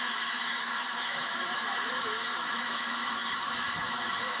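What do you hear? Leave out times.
Steam hissing steadily from the standing LNER A3 locomotive Flying Scotsman, with a steady low hum underneath.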